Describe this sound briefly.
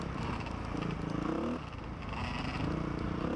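Dirt bike engine heard from on the bike while riding a trail, its pitch rising and falling as the throttle opens and closes, with brief drops in level a few times.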